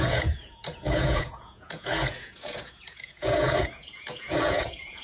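Round rat-tail file pushed through the cutters of a chainsaw chain, sharpening it by hand. It makes a dry rasp on each forward stroke, about five strokes roughly a second apart, with a short quiet gap between them as the file is lifted to push one way only.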